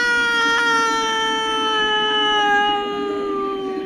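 A long, drawn-out wail of dismay: one voice holding a single note that sinks slowly in pitch, crying out "no".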